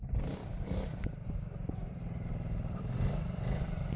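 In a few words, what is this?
ATV engine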